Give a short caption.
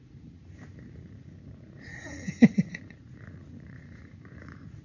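A kitten purring steadily while being held and stroked.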